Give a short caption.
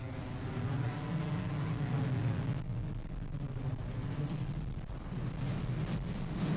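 SpaceX Starship's Raptor rocket engines firing in the landing burn.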